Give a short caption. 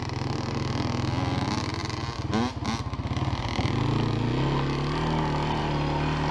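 Honda FourTrax ATV engine running under way.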